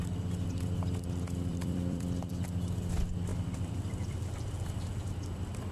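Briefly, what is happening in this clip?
Wild turkey pecking seed off asphalt, its beak striking the pavement in quick, irregular taps, over a steady low hum.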